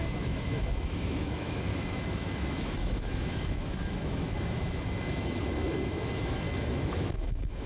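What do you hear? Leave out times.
Jet airliner noise running steadily at close range, a dense rumble with a constant high-pitched turbine whine.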